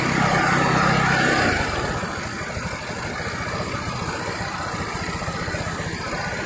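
GY6 150cc scooter's single-cylinder four-stroke engine running a little above idle, then dropping back about one and a half seconds in and settling to a steady idle.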